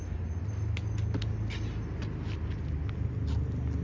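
A steady low outdoor rumble, with a scattering of short sharp taps and slaps as a parkour runner's feet and hands land on stone and concrete.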